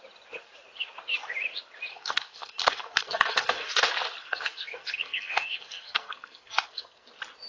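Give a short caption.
Wild birds chirping and calling in a busy chorus of short notes.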